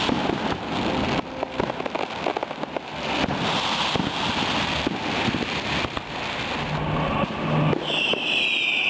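Fireworks display: a dense run of crackles and bangs from bursting aerial shells. From about eight seconds in, a high wavering whistle rises over the crackling.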